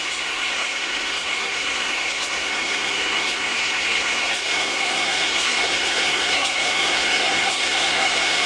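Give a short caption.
Hose-reel irrigator running: a steady mechanical whine over a constant hiss, with faint scattered ticks.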